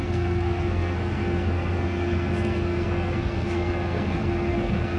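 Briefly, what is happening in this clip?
JR 185 series electric train's traction motors running at a steady speed, heard from inside the car: a loud, even motor drone with a single tone held at one pitch over the rumble of the running gear.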